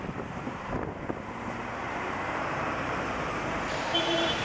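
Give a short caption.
Traffic on a wet, flooded road: vehicles passing with tyre noise on the wet asphalt.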